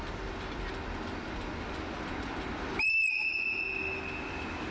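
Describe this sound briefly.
JR EF81 electric locomotive approaching and rolling past slowly as it arrives, its rumble and wheel noise growing as it nears.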